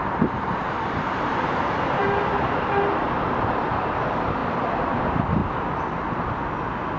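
Bombardier R142 subway train approaching on an elevated line, a steady rumble of wheels on the rails mixed with outdoor city noise.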